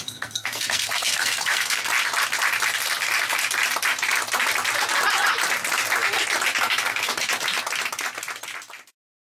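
A small audience applauding: the clapping starts about half a second in, swells quickly and stays steady, then cuts off abruptly about a second before the end.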